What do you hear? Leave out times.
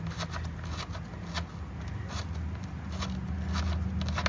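Loosened 14 mm drain plug on a Polaris Ranger 500's oil tank being unscrewed by hand, giving small scattered clicks and scrapes, over a steady low hum.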